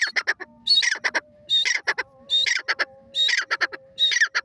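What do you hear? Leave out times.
Grey francolin calling.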